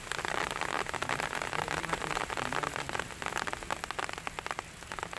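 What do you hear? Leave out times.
Steady rain falling, with many separate drops striking close by in a dense, uneven run of sharp ticks over a constant hiss.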